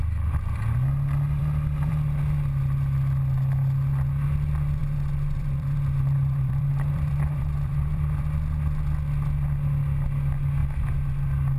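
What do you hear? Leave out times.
Polaris Ranger side-by-side UTV engine running steadily while driving on a dirt trail.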